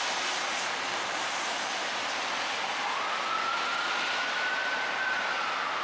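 An emergency-vehicle siren sounding a slow wail: starting about two and a half seconds in, its single tone rises, holds, falls, then begins rising again near the end, over a steady background hiss of outdoor noise.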